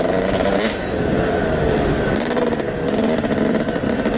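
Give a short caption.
Motocross bike engine being ridden, revving up and dropping back again and again, its pitch rising and falling with the throttle and gear changes, picked up by a camera on the rider's helmet.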